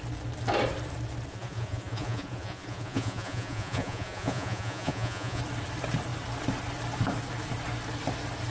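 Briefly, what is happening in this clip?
Ground pork sizzling in a nonstick skillet as a wooden spatula stirs and scrapes it, with frequent sharp taps of the spatula against the pan and a steady low hum underneath.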